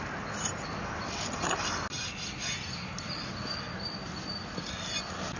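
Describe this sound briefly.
Large curved knife cutting seer fish steaks on a wooden stump chopping block: faint scraping and light taps.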